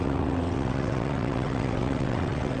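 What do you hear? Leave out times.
Small engine of an old Hecht walk-behind lawn mower running steadily while mowing.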